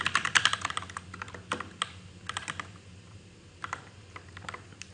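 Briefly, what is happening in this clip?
Typing on a computer keyboard.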